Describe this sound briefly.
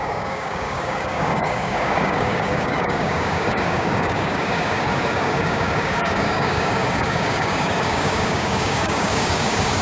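A Shinkansen train with E5-series cars pulls slowly along the platform.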